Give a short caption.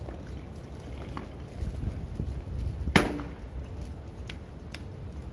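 Low wind rumble on the microphone.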